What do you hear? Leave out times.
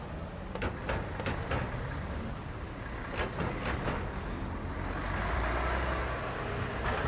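Heavy lorries and cars driving slowly over a railway level crossing: diesel engines running with a low rumble, and sharp knocks and clatter as the wheels cross the rails and crossing panels.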